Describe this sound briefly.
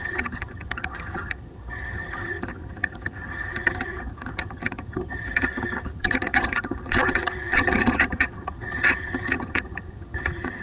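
Firefighter breathing through an SCBA face mask.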